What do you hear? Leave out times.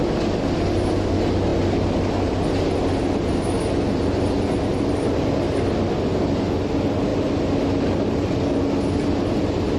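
Loud, steady industrial machinery noise.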